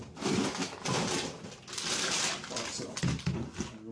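Cardboard box handled and slid over a counter and a paperback book, rustling and scraping in several bursts, with a sharp thump a little after three seconds in as the weighted box is set down.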